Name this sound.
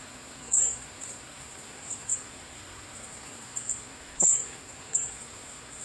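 fledgling bird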